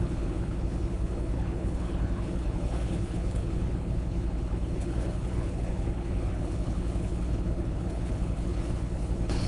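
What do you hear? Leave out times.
Ferry engine running with a steady low hum.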